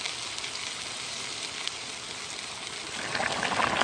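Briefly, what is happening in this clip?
Fish steaks and chilies frying in a black wok over a wood fire, a steady sizzle.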